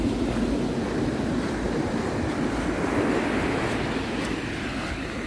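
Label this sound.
ocean surf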